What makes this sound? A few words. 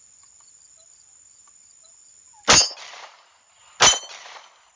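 pistol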